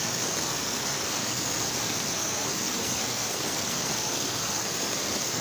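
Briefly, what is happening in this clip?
Mountain stream swollen with rainy-season water, rushing fast over rocks: a steady, unbroken rush of white water.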